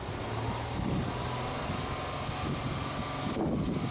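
Subaru Forester XT's turbocharged flat-four boxer engine idling, heard at the dual tailpipes as a steady low exhaust note, swelling briefly near the end.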